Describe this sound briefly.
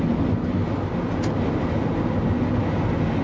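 Steady road and engine noise heard inside a car cruising at highway speed: an even, low rumble with no sharp events.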